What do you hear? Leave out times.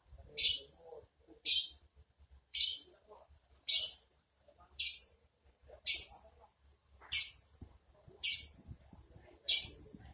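Lovebird in a long ngekek.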